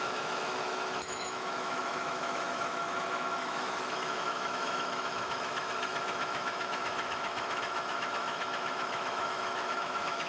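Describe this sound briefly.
Vertical milling machine running steadily.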